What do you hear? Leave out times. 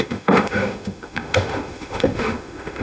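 Oak boards being dry-fitted together with flat wooden biscuits on a wooden workbench: irregular light wooden knocks and clicks with some rubbing as the boards are laid and pushed together.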